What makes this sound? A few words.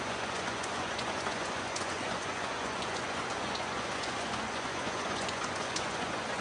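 rain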